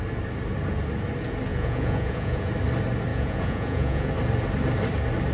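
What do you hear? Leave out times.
A pan of water heating on a gas burner: a steady low rumble that grows louder as the water nears the boil.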